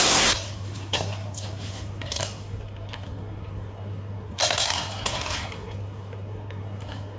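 A loud burst of TV-style static lasting about half a second at the start, then light clicks and taps as a cloth grille is handled and fitted onto the front of a floorstanding speaker, with a quick cluster of clicks about halfway through. A steady low hum runs underneath.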